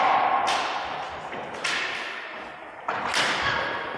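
Several sharp knocks of indoor hockey sticks striking the ball and the ball hitting the sideboards, each ringing out in a long hall echo.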